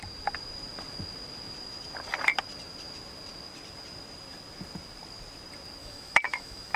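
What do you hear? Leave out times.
Hard snail shells clicking and knocking as the cooked meat is picked out of them with a small stick: a handful of sharp, scattered clinks over the steady rush of a stream.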